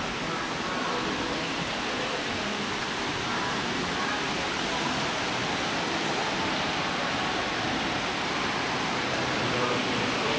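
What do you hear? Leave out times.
Steady rushing background noise of a hotel's indoor public space, with faint, indistinct voices in the distance.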